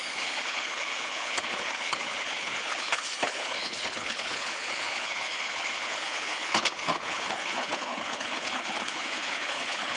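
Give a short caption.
Garbage truck with a side-loading cart tipper running steadily while recyclables and carts are dumped into the hopper, with a few sharp bangs and clatters.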